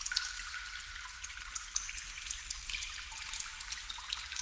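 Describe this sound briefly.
Water drops falling into water: a dense, irregular patter of clicks and short ringing plinks over a steady trickling hiss.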